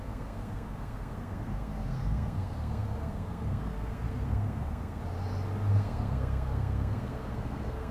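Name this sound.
rumble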